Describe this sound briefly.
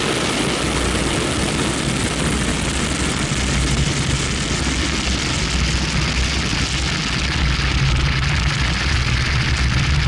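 BMW 1M's twin-turbo straight-six running at speed on track. It is heard through a camera mounted on the outside of the car, under a steady rush of wind and road noise over the microphone.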